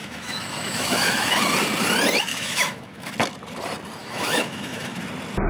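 Losi LMT radio-controlled monster truck's brushless electric motor whining in short rising glides as the throttle is applied on 3S power, with a few sharp knocks in the middle. Near the end the sound cuts abruptly to a duller, muffled take of the motor winding up in pitch.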